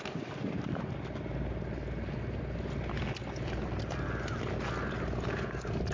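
Woven plastic sack rustling and crackling as it is handled open over live shrimp, over a steady engine hum. A few short chirps come in the second half.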